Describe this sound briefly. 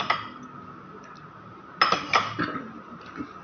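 Metal spoon clinking against porcelain bowls as soup is ladled from a serving bowl into a rice bowl.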